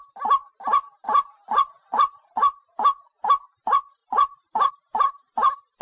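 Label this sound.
waterhen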